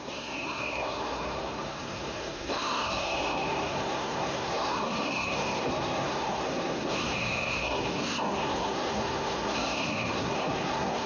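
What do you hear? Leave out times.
Air tools running in short repeated bursts, each starting with a sudden high whine that drops slightly in pitch and holds, several overlapping, over a constant hiss.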